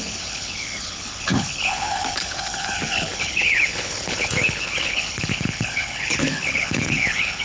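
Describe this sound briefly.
Evening outdoor ambience: a steady high insect drone with scattered bird chirps throughout. Over it come soft rustles of food and plastic bags being handled.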